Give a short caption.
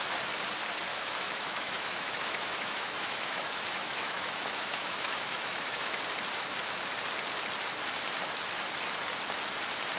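Steady rain falling, an even hiss of many small drops with no pauses or changes.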